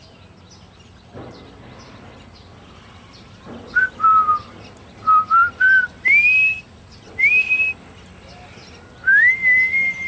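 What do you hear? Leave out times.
A few short whistled notes, some sliding up.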